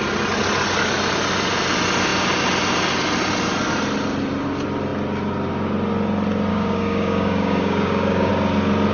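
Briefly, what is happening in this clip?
Renault Laguna II engine idling steadily, with a few sharp clicks.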